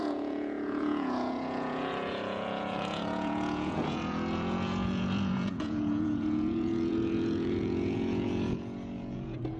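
Supercharged V8 muscle-car engine revving hard as the car drifts, its pitch swinging up and down sharply near the start, then an engine climbing steadily in pitch under acceleration for several seconds. The sound dips in loudness near the end.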